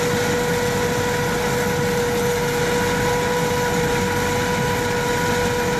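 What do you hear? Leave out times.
A tractor-driven pumpkin seed harvester running steadily as it throws out pumpkin pulp: a dense mechanical drone carrying a constant high whine.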